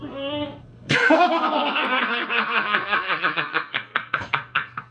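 A man laughing loudly and at length: a fast, rhythmic run of 'ha-ha' pulses starting about a second in, which slows and breaks into separate bursts near the end.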